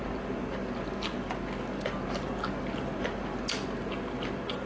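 Close-miked chewing and mouth sounds of a person eating nasi padang: scattered soft wet smacks and clicks, the loudest about three and a half seconds in, over a faint steady hum.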